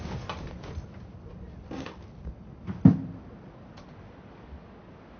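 A door being handled: a few light knocks and clicks, then one sharp, heavy thump a little past halfway.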